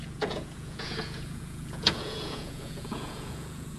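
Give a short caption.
A boat motor hums steadily while a crab pot is hauled up by its rope beside the hull, with water sloshing.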